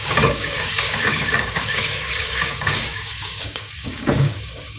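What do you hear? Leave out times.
Wire whisk stirring and scraping a thick butter-and-flour roux with tomato and pepper paste in a stainless steel pot, with many small ticks of the wires on the metal. The paste and roux sizzle as they fry.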